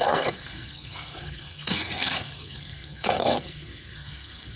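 A slotted metal spatula stirring potatoes, cauliflower and peas in a metal karahi, three scraping strokes that each start with a sharp clank against the pan, with a faint sizzle of the frying vegetables between them.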